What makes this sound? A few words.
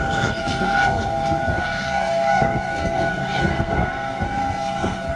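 siren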